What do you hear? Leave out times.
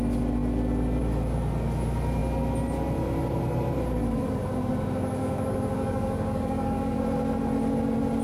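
Solaris Urbino 18 III articulated bus's Euro 6 diesel engine running steadily with a humming drone and a faint high whine.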